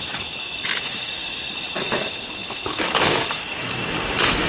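Steady high insect drone, a pulsing chirr on two pitches, that stops about three and a half seconds in. Scattered crackles and rustles are heard over it, with one sharp snap near the end that is the loudest sound.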